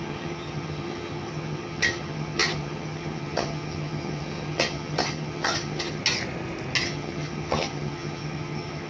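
Metal ladle knocking and clinking against a wok while stirring a thick stew: about ten sharp knocks at an uneven pace, starting about one and a half seconds in.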